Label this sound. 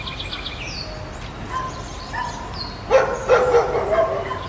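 dog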